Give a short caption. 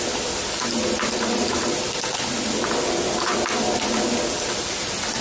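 Cat eating dry kibble from a plastic plate: irregular crisp crunches and clicks, over a steady low hum that fades out briefly a couple of times.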